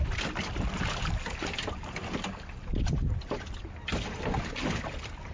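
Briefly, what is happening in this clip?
An iron-framed, net-covered fish trap knocking and scraping as it is hauled and shifted against a small boat.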